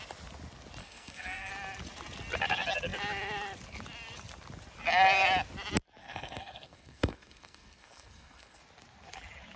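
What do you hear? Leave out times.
Zwartbles sheep bleating over and over as the flock runs.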